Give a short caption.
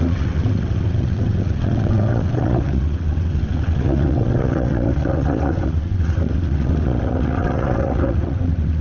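ATV engine running steadily under load, surging in revs several times as the quad pushes through ice and water.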